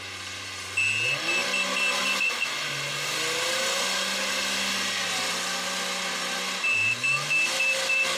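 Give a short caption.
Komatsu WA350 wheel loader's diesel engine revving up and down as it works.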